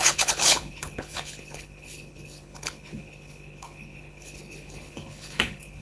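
Paper sleeves and a clear plastic phone case rustling and crinkling as they are handled, densest in the first second, then a few light clicks and one sharp tap near the end.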